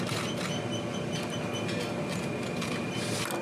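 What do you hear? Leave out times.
Industrial post-bed sewing machine stitching a new leather lower onto an old boot upper, running steadily with a rapid run of needle clicks.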